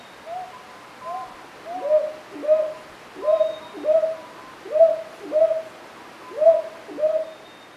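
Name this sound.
owl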